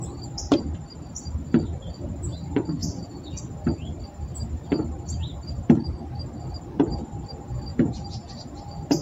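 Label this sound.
footsteps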